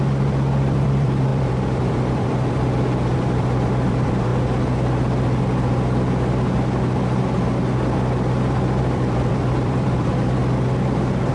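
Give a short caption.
Cessna 150H's four-cylinder Continental O-200 engine and propeller droning steadily in cruise, heard from inside the cockpit.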